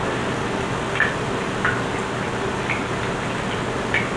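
Meatballs shallow-frying in grapeseed oil: a faint, steady sizzle with a small pop about once a second. The oil is very calm and not spattering.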